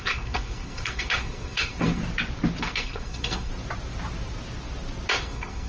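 Irregular light clicks and taps, about a dozen in the first three seconds and two sharper ones later, from a kitten playing with the test leads hanging at the bench. A steady low hum runs underneath.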